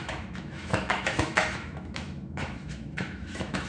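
Tarot cards being shuffled and handled, a quick irregular run of card flicks and taps, loudest about one and a half seconds in.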